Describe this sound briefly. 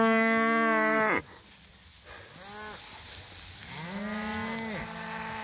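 Beef cows in a crowded mob mooing.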